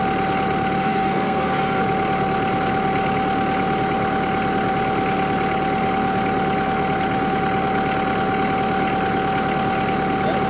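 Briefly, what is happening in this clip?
Kubota L3940 tractor's three-cylinder diesel engine running.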